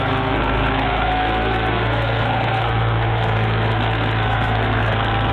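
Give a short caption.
1987 BMW R80RT's air-cooled flat-twin boxer engine running steadily at road speed, heard close up with wind rushing over the microphone.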